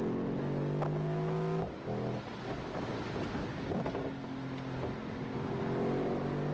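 2023 Mercedes-AMG SL55's 4.0-litre twin-turbo V8 under full throttle, heard from the open cockpit: the engine note climbs, drops at quick paddle-shifted upshifts about one and a half and three and a half seconds in, then climbs again. Pops and bangs come from the exhaust.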